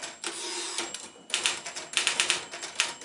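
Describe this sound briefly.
1960 Royal FP standard manual typewriter being typed on at a fast, steady pace: a rapid run of keystrokes with typebars striking the platen, broken by a few brief pauses.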